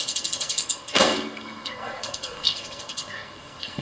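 A barebow recurve shot: the bowstring is released with one sharp snap about a second in, followed by a brief ringing of the string and limbs. Before it comes a fast run of high ticks, and faint high chirps follow later.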